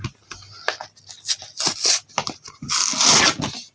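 Action figure packaging being opened by hand: short crinkles and clicks of the plastic blister and card, then a longer, louder tearing sound about three seconds in.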